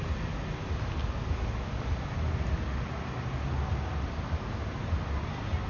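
Wind noise on the camera microphone of a moving bicycle: a steady low rush with uneven surges.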